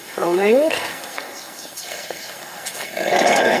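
A person's short voiced sound with a rising pitch about half a second in, then near quiet with a few faint ticks, and a brief breathy rushing noise near the end.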